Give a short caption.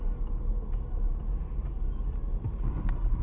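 Engine and road noise of a moving car heard from inside the cabin: a steady low rumble with a few faint ticks.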